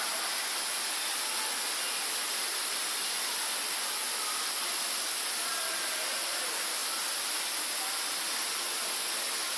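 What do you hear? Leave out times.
Heavy rain on a factory roof, with water pouring through the roof onto the floor below: a steady, even rushing hiss that does not let up.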